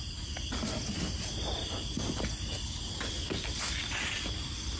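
Rubber boots being pulled on and a first few steps on a concrete floor: scattered soft knocks, scuffs and rustles. Behind them a steady high insect drone.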